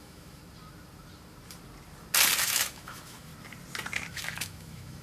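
Plastic packaging and bubble wrap crinkling as hands rummage through a pile of small plastic toy figures: one loud rustle a little past two seconds in, then two shorter bursts of crinkling.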